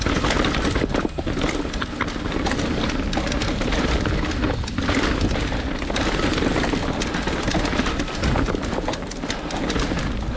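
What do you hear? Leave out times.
Mountain bike descending a rough, rocky trail as heard on a GoPro: a steady low rumble of wind buffeting the microphone and tyres rolling over dirt, with frequent short knocks and rattles from the bike over rocks and roots.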